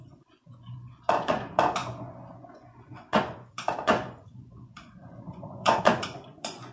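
Metal spoon clinking against a ceramic soup plate: about nine sharp clinks, several in quick pairs.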